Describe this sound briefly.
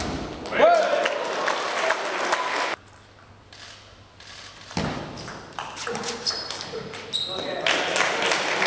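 Table tennis rallies: the ball clicks quickly back and forth off the bats and table. Between points there are bursts of crowd noise and shouts, in several waves with quieter gaps between them.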